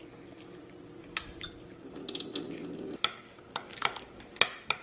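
Metal spoon stirring melted chocolate in a glass Pyrex measuring cup, with sharp clinks of the spoon against the glass, more frequent in the second half. A steady low hum underneath stops about three seconds in.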